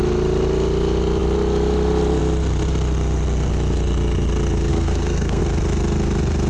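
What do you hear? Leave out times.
2022 Triumph Speed Twin 1200's parallel-twin engine running through loud, barely baffled Cone Engineering shorty mufflers on the move, a raspy note close to straight pipes.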